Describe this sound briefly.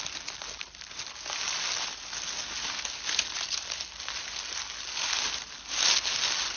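Dry fallen leaves crackling and rustling in irregular bursts as a hand brushes through them close to the microphone.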